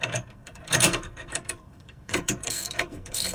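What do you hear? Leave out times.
A hand ratchet clicking in several short bursts, with metal clinks, while the bolt that sets a SuperSprings helper spring's roller is moved to a lower hole on the rear leaf spring.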